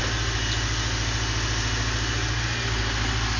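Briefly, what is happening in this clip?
Excavator engine idling steadily with a low hum.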